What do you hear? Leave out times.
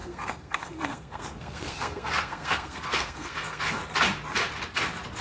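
Several cats eating canned wet food close by: a dense run of quick, wet smacking and chewing clicks.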